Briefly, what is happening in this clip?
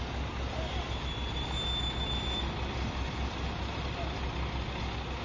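Heavy mobile crane's diesel engine running steadily with a regular low throb during a lorry recovery.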